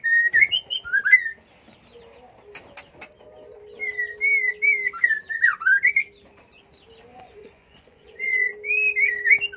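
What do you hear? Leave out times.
White-rumped shama (murai batu) singing.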